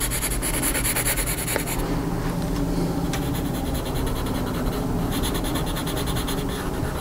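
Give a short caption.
Brown Faber-Castell Polychromos coloured pencil scratching across the page in short shading strokes, broken by several brief pauses where the pencil lifts.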